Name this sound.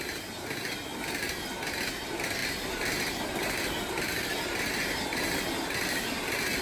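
freight train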